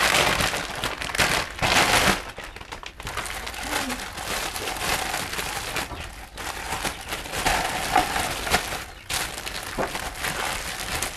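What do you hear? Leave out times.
Clear plastic bag and film crinkling and rustling as a helmet visor is unwrapped by hand.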